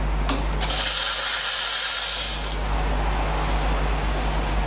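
Ascaso Steel espresso machine's steam wand letting out a hissing blast of steam for about two seconds. It starts suddenly about a second in and then dies away, as steam is vented from the single boiler.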